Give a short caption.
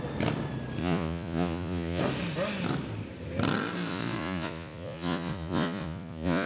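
Motorcycle engines revving repeatedly, their pitch rising and falling, with people's voices shouting and talking over them.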